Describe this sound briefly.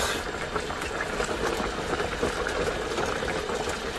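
Soup bubbling at a boil in an aluminium pot on a portable gas stove, a steady bubbling and crackling.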